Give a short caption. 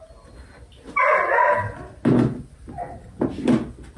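German shepherd puppies yelping.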